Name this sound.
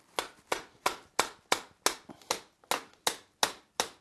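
hammer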